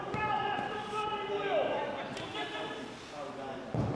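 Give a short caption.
Footballers shouting and calling to one another across the pitch during play.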